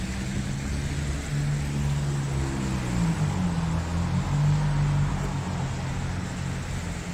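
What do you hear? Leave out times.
Street traffic.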